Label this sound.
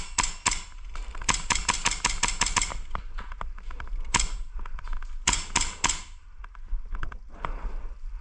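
airsoft gun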